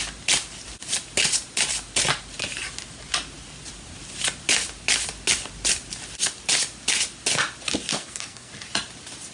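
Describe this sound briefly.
Tarot cards being shuffled by hand and dealt out into a spread.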